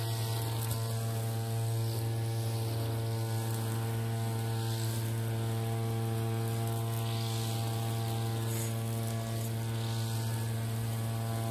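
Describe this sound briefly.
Petrol brush cutter engine running at a steady high speed.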